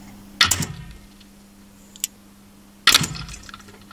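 Two .22 Short rimfire rifle shots about two and a half seconds apart, each a sharp crack with a short echo in the small range, with a small click between them.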